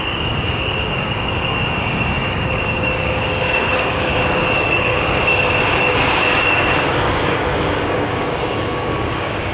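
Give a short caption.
Airbus A220-100's Pratt & Whitney PW1500G geared turbofans running as the airliner rolls out after landing and taxis past.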